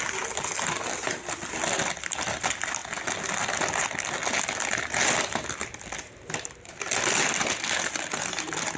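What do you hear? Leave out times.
Bubble wrap and a clear plastic bag crinkling and rustling as hands unwrap a parcel, irregular and uneven.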